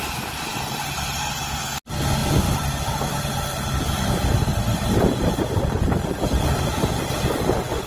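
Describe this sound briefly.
Komatsu D20P crawler dozer's diesel engine working under load as the dozer pushes a dump truck stuck in deep soil.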